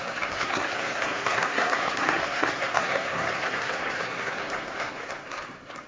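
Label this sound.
audience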